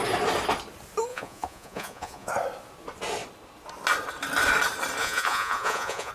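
Metal hand tools clinking and rattling in several bursts as they are picked up and handled.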